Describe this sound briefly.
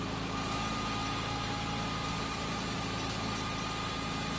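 A wheat thresher runs steadily, driven through its shaft by a FIAT 640 tractor's four-cylinder diesel engine, as a continuous loud machine hum with a whine on top.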